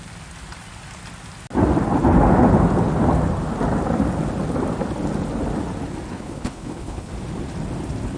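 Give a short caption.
Thunderstorm with steady rain and low rolling thunder.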